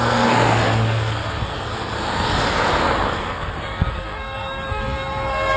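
A van and cars driving past one after another, their engine and tyre noise swelling and fading twice. About three and a half seconds in, a horn starts sounding and grows louder, its pitch sliding slightly down near the end.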